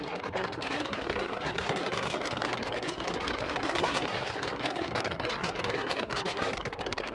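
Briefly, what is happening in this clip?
Off-road vehicle driving fast over a rough gravel desert track: a steady rush of engine, tyres on stones and wind.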